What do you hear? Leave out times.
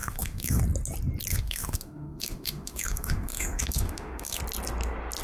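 ASMR mouth sounds made right at the microphone: a dense, irregular run of wet lip and tongue clicks and smacks.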